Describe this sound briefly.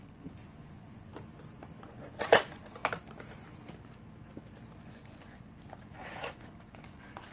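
A pack of Status basketball trading cards being torn open and handled.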